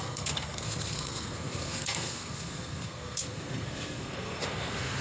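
Beef intestines grilling in a wire grill basket over a coal-briquette fire, with a few sharp clicks of steel tongs handling the pieces, the loudest about two seconds and three and a half seconds in, over a steady low hum.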